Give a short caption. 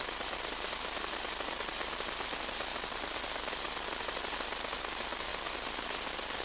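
Steady hiss of static with a thin, high steady whine on top, from an analog 1.2 GHz FPV video link's audio channel that carries no sound of its own.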